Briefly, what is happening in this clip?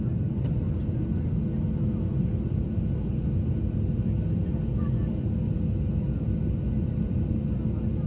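Jet airliner cabin noise heard from a window seat.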